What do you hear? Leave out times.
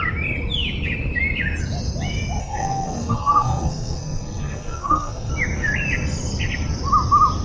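Several birds chirping in short, scattered calls over a steady high-pitched hiss.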